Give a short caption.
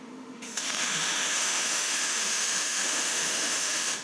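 MIG welding of aluminium square tube.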